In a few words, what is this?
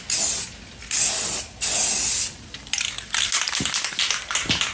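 spray can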